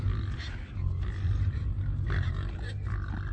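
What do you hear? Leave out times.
Pigs grunting as they crowd close around a feed bucket, over a steady low rumble.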